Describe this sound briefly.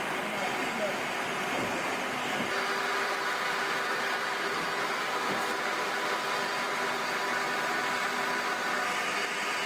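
Wickman 1-3/4" six-spindle automatic screw machine running after being switched on: a steady mechanical hum of its motor and turning spindles.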